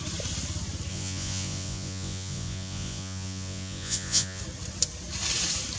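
Low, steady, evenly pulsing rumble of an idling engine. About three and a half to four and a half seconds in come three sharp clicks, followed by a short hiss.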